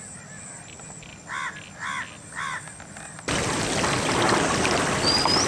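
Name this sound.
bird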